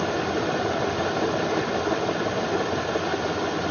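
Steady background noise, an even hiss and hum from the recording microphone and room, with no distinct sound event.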